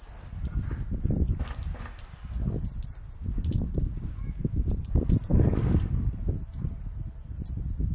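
Low, gusting rumble on the microphone that rises and falls irregularly, with a few faint clicks.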